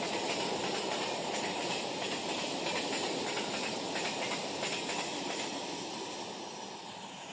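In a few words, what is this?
freight train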